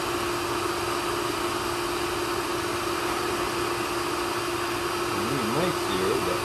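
Bee vacuum running steadily, its motor giving a constant hum and suction hiss through the hose as bees are sucked off the comb. About five and a half seconds in, a brief wavering pitched sound rises over it.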